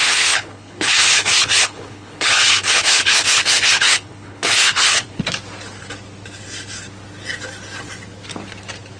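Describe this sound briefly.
Hand sanding a balsa-wood tail fin with a sandpaper block, smoothing filler over a small hole: groups of quick back-and-forth strokes.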